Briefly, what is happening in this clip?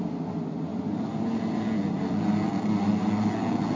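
Several dirt bike engines running and revving together in a steady buzzing drone.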